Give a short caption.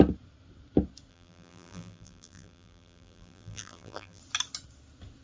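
Metal spoon clinking and scraping against a plate while scooping fried rice.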